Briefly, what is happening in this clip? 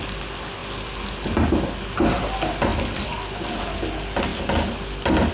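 Sliced onions and garlic sizzling in hot oil in a non-stick wok, with scrapes and knocks of a slotted steel spoon and a silicone spatula as the browned onions are lifted out of the oil.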